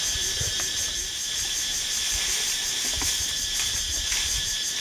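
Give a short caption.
Dense chorus of night insects: several overlapping shrill trills at different pitches, running steadily, with intermittent low rumbling from wind or handling on the microphone.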